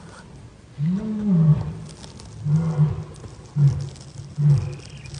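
White lion roaring in a bout: a long rising-and-falling moan followed by a series of shorter grunts, about one a second.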